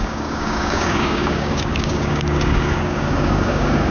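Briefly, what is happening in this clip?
Battery top-handle chainsaw (Husqvarna T540i) giving short high-pitched whines that wind down each time the trigger is let go.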